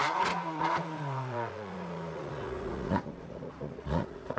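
BMW M4's twin-turbo straight-six revved through its quad exhaust: the revs jump up at the start, then fall away steadily over about two seconds. Several sharp cracks come with it, two of them about three and four seconds in.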